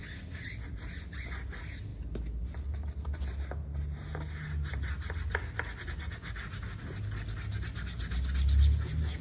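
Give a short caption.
Detailing brush scrubbing a soap-foamed car tyre and wheel in rapid back-and-forth strokes.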